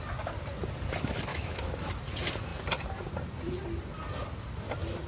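Knife paring the skin off a whole breadfruit: irregular short scraping and cutting strokes.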